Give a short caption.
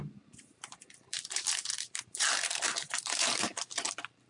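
Foil hockey card pack wrapper being torn open and crinkled by hand: a few light clicks and one sharp knock.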